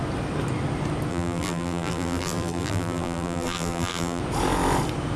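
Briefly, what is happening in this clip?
Small clicks and taps as a 3D-printed plastic part and small hand tools are handled, over a steady low hum.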